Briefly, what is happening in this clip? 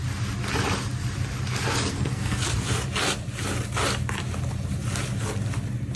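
Fresh cassava shoots being rubbed and crushed by hand in a woven tray.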